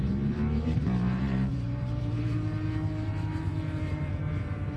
Unit 3 Within Snetterton Circuit, W Harling Rd, Norwich, United Kingdom - British Superbikes 2000 ... superbikes ...
British Superbikes 2000 ... warm-up ... Snetterton ... one point stereo mic to minidisk ...
25 June 2000